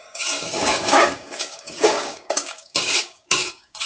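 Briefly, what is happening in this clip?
Metal ladle stirring a thin vegetable curry in an aluminium pressure cooker, scraping and clinking against the pot.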